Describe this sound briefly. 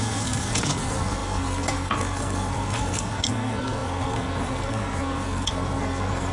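Chicken leg quarters sizzling in their fat in a hot roasting dish, a steady crackling hiss over a low hum.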